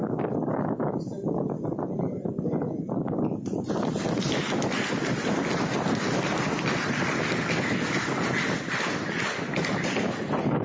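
Audience applauding, starting about three seconds in and dying away just before the end.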